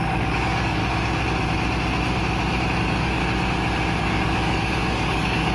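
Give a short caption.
Engine of a sand-unloading dredger pump running steadily, an unchanging drone with a constant low hum.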